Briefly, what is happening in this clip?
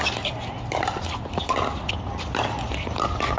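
Pickleball paddles hitting a hard plastic ball through a fast rally: a quick, irregular string of sharp pops, some louder and closer than others.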